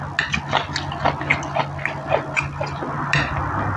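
A person eating fried rice with a fork: chewing, with a string of irregular short clicks from the fork and mouth, over a steady low hum.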